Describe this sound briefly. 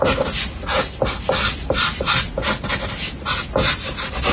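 Pencil scratching on drawing paper in a run of quick, short, irregular sketching strokes, faint.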